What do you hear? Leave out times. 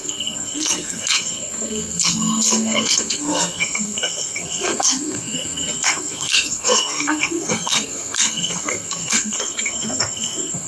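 Close-up eating sounds from chewing rice and chicken gizzard curry.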